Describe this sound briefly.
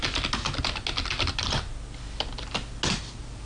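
Typing on a computer keyboard.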